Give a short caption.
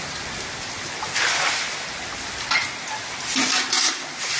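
Steady rain falling on a paved courtyard.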